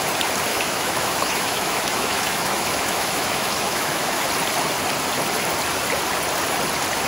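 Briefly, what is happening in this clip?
Forest stream running over rocks: a steady rush of flowing water.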